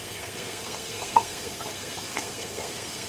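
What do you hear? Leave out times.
A woman drinking draught beer from a glass: a few faint gulps.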